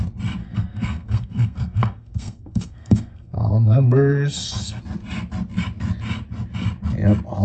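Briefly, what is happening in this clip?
A coin scraping the scratch-off coating from a paper lottery ticket in quick, repeated rubbing strokes.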